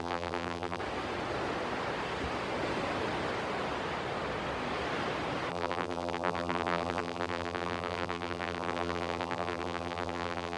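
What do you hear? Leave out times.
Steady rushing outdoor wash of wind and surf from the open bay, rising and falling slightly in level.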